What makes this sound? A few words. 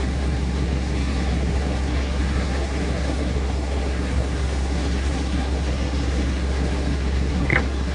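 tiller engine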